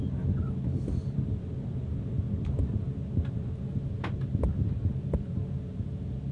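Bus engine's low, steady rumble heard inside the cab while the bus drives, with a few light clicks and rattles from the cabin in the middle.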